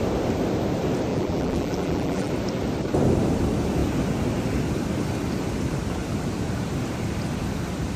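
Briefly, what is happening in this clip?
Heavy rain falling steadily, with thunder.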